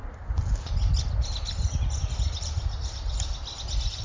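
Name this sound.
compound bow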